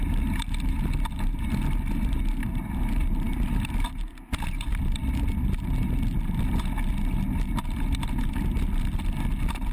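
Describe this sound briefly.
Mountain bike descending a gravel trail at speed, heard through a handlebar-mounted action camera.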